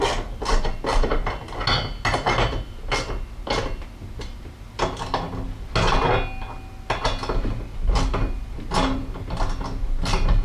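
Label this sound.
ratchet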